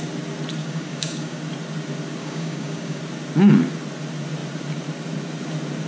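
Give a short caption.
Steady low hum of a running household appliance.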